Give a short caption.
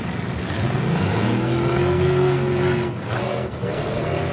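Several V8 demolition derby cars' engines running through open exhaust stacks, revving up and dropping back again and again as the cars drive and reverse around the arena, their overlapping engine notes rising and falling.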